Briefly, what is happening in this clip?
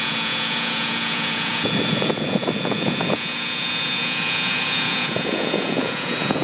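A road vehicle in motion: a steady engine hum under loud wind rush that buffets and swells in loudness.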